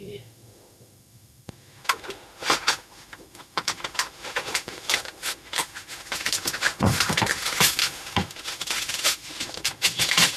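Small metal press-stud poppers clicking and jingling in their card-and-plastic packet as it is handled, a quick, irregular run of small sharp clicks with some crinkling of the packaging.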